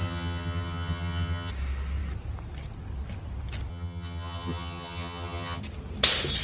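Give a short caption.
Street traffic.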